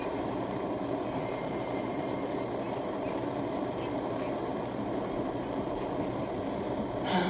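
Handheld butane torch burning with a steady hiss as its flame heats the quartz banger of a dab rig. A voice begins near the end.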